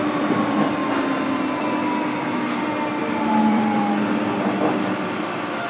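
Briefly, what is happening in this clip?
Onboard running sound of a JR Kyushu 305 series electric train, heard inside motor car MoHa 305-103: a steady rumble as the train runs.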